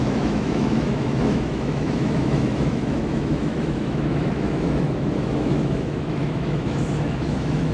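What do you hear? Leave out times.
Car cruising at a steady highway speed: an even engine drone under continuous wind and road noise.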